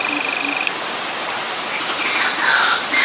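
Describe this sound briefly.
Insects and frogs calling.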